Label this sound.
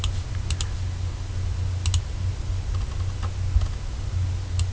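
computer mouse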